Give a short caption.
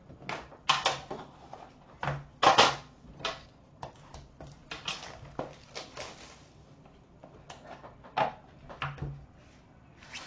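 Hands unwrapping a shrink-wrapped hockey card box and opening its metal tin: irregular clicks, crinkles and scrapes of plastic wrap and the tin's lid and box being handled.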